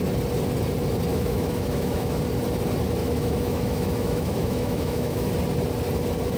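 An engine running steadily with a constant hum, with no change in speed.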